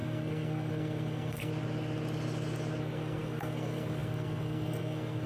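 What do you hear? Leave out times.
Scattered small clicks and clinks from hands pulling apart and handling the parts of a desk lamp.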